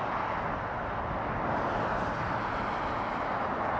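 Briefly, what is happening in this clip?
Motorway traffic.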